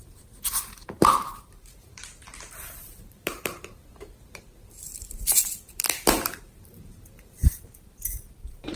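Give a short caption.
Plastic toy containers being handled and opened, with scattered small plastic clicks and knocks.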